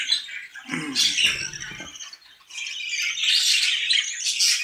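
Budgerigars chattering and chirping continuously, denser and louder in the second half.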